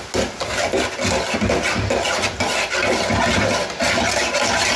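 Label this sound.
spoon stirring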